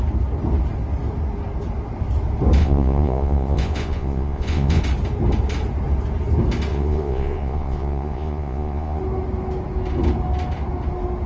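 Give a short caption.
Interior running noise of a Class 720 Aventra electric multiple unit at speed: a steady low rumble of wheels on rail with irregular clicks and knocks.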